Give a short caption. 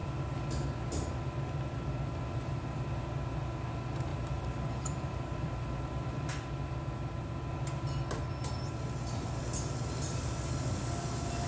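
Steady low mechanical hum, with a few light clicks and taps as the alternator is wired up and the belt guard is handled on the test bench.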